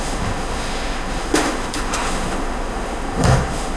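Two short knocks of kitchenware being handled on a tabletop, as an ice scoop and a glass measuring cup are put down and picked up. The first knock is light; the second, about three and a half seconds in, is louder and duller.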